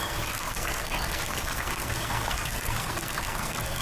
Pettys Spring, Valley Park, Missouri, USA - Pettys Spring
Ambient recording of Pettys Spring emerging from the rocky hillside into a small pool before descending to Fishpot Creek.
Saint Louis County, Missouri, United States, 7 November, ~15:00